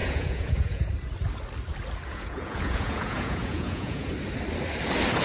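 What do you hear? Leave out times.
Gentle ocean waves lapping on shore.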